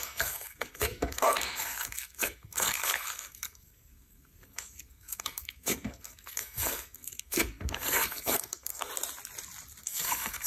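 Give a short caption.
Thick, glossy slime with makeup and clay mixed in being pressed, poked and stretched by hand: irregular sticky crackling and popping clicks, coming in clusters with a couple of quieter pauses.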